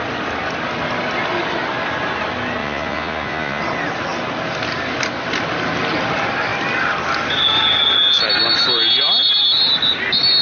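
Steady stadium crowd noise through a running play. Near the end, several officials' whistles blow shrill, steady notes for about three seconds, the loudest sound, as the play is whistled dead after the tackle.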